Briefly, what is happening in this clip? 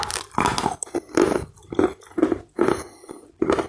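Close-miked chewing of dry, soft edible clay 'halva' (kaolin with pink Astana clay and Nizhny Novgorod clay crumbs).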